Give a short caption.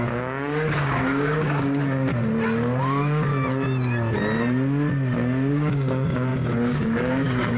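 A car being spun in tight doughnuts: its engine held at high revs.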